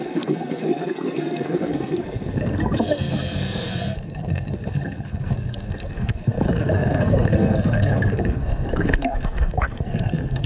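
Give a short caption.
Scuba diver breathing through a regulator, heard underwater: four short hissing inhales, with long stretches of rumbling, gurgling exhaust bubbles in between and a couple of quieter pauses.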